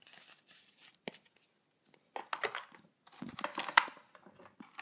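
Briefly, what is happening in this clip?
Hands tapping and shuffling trading cards with small clicks.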